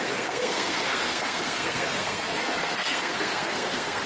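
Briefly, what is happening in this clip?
Freight train of covered hopper cars rolling past close by, with the steady noise of steel wheels on the rails and a few brief squealing tones from the wheels.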